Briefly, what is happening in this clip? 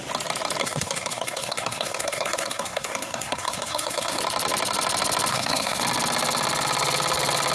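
Model stationary steam engine running, its small single cylinder chuffing in a fast even rhythm.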